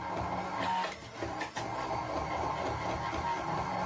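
Electric kitchen blender running, puréeing tuna sauce, with brief dips in the motor about a second and one and a half seconds in.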